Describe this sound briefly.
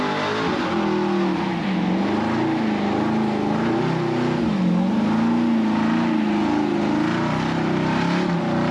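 A vehicle engine running and revving, its pitch rising and falling again and again.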